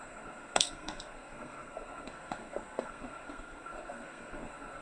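Plastic spoon clicking and tapping against a plastic cup as slime is stirred: a few sharp, short clicks, the loudest about a second in and another near the end, over a steady room hum.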